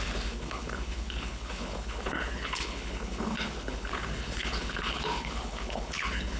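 A person chewing a mouthful of burger up close, with scattered wet mouth clicks and smacks; the sharpest click comes about two seconds in. A steady low hum runs underneath.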